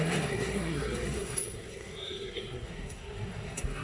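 A motorcycle's engine hum fading over the first two seconds or so as it moves away. It leaves a quieter lane with a few faint light ticks and a short high tone.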